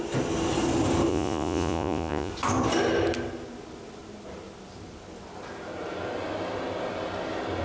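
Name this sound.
elevator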